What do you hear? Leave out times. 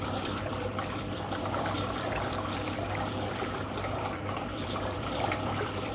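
Hoover 0307 washing machine running, its pulsator churning and sloshing soapy water in the tub over a steady low electric motor hum.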